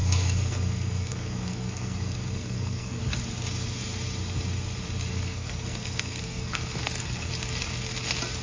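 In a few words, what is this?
frying pan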